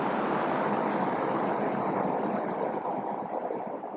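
Felt-tip marker writing on paper, a steady hiss of the tip dragging across the sheet that fades over the last second or so.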